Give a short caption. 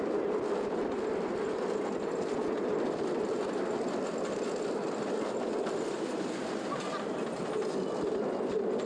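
Bobsled roller coaster car running along its open trough track, a loud, steady rolling rumble.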